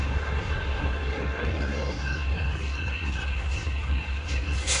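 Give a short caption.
Railroad crossing warning bell ringing rapidly and steadily while an approaching Amtrak train sounds its horn in several separate blasts, under a steady low rumble.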